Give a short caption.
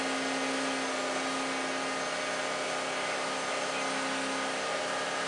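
The MegaBots Mk.III giant robot's power unit running: its LS3 V8 engine drives the hydraulic pumps that keep the system pressurised.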